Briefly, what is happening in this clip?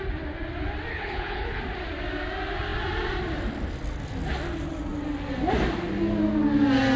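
Ferrari race car engine at high revs, its pitch climbing and dropping with gear changes.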